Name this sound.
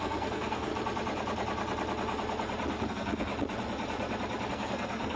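boat engine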